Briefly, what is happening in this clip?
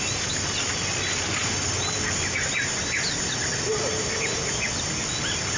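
Tropical forest ambience.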